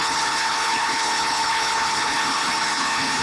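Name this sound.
drill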